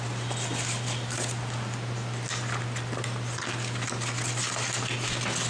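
Paper tracker cards and cash envelopes being handled in a binder: soft rustling and sliding with scattered sharp clicks. One sharp click comes about two seconds in, followed by a busier run of clicks and rustles.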